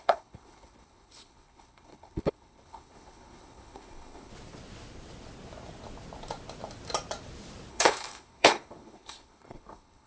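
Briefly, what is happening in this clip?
Hands working a wheel off a Maxstone 10 RC rock crawler.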